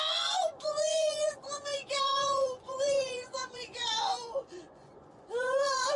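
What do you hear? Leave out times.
A woman wailing and sobbing in a string of high, drawn-out, wavering cries, with short pauses between them.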